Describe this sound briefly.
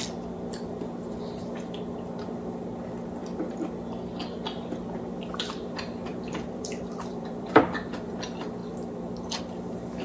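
A person eating seafood boil with her fingers: wet chewing and lip smacks, sucking sauce off her fingers, and small clicks of shell being handled.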